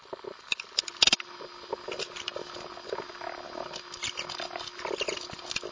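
Pneumatic rivet gun firing two short rattling bursts, the first right at the start and the second about a second later, setting aluminium rivets through the vertical stabilizer skin into the front spar. Light clicks and taps of handling the clecoed skin follow.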